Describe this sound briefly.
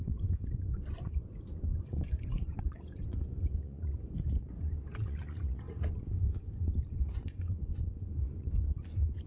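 Water splashing and dripping as hands work through a fishing net held in shallow water, with many short splashes and drips over a steady low rumble.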